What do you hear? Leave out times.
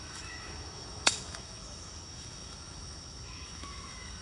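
Orchard ambience: insects keep up a steady high-pitched drone, with short repeated chirps and scattered bird calls over a low rumble.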